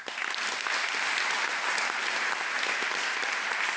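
Audience applauding: many hands clapping in a dense, steady patter that swells up within the first half second and holds.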